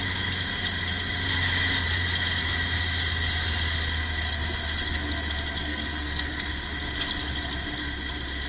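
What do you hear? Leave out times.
Formula Ford race car's four-cylinder engine running, heard from the cockpit.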